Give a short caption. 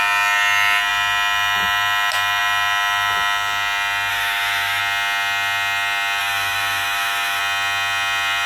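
Cordless metal-body electric hair clipper running, a steady motor whine.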